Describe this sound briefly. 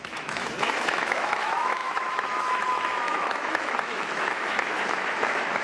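Theatre audience applause.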